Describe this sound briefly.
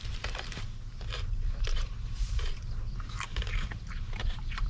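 Popcorn being chewed close by, a run of irregular crunchy bites and chews.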